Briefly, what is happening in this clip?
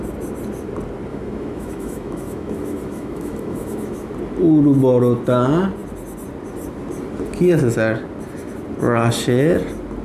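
Marker writing on a board: faint, scratchy pen strokes as a line of words is written.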